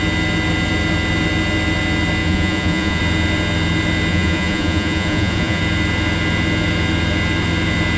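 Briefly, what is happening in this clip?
A steady, unchanging hum with several fixed higher tones above a strong low drone.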